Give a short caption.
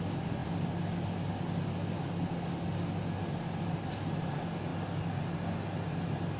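A steady low machine hum with an even hiss over it, unchanging throughout.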